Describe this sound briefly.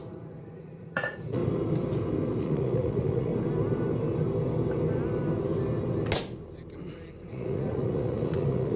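Hand hammer striking a ball punch held on red-hot steel on an anvil.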